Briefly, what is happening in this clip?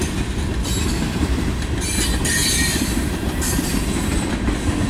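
Loaded freight train's gondola and tank cars rolling past: a steady heavy rumble of steel wheels on rail, with a few brief high-pitched wheel squeals.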